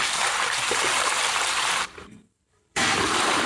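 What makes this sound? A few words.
pouring water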